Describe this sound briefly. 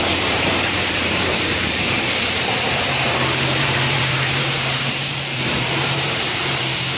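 High-pressure rinse wand at a self-service car wash spraying water onto the side of a pickup truck: a steady loud hiss of spray.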